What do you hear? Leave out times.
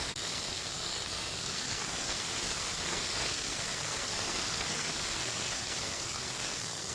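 Battered chicken pieces deep-frying in a pot of hot oil, a steady sizzle.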